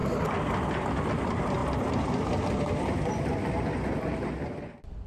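Diesel engines of a queue of tracked Hitachi excavators running, with the clatter of their steel tracks as they move. The sound cuts off suddenly about four and a half seconds in, leaving a quieter low rumble.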